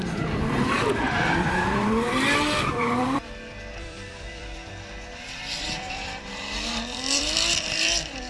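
Drift cars' engines revving up and down hard, with tyres skidding and squealing as the cars slide. About three and a half seconds in, the sound drops abruptly to fainter engines revving and tyre noise farther off.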